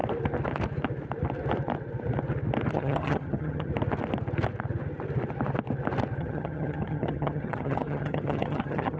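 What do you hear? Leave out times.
Old Yamaha Vega underbone motorcycle's single-cylinder four-stroke engine running steadily as it rides over a rough dirt and stone track, with frequent clatters and knocks as the bike jolts over bumps.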